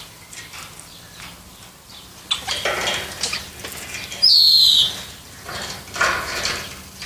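African grey parrots calling: a sharp click and some rough, raspy calls, then a loud clear whistle about halfway through that falls slightly in pitch, with another rasp later and a second whistle starting at the end.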